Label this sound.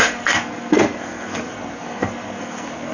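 packing tape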